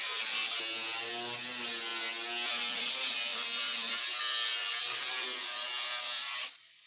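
Angle grinder with a thin cut-off disc cutting into a steel panel to get at a weld: a steady motor whine with the hiss of the disc biting the metal. It cuts off abruptly about six and a half seconds in.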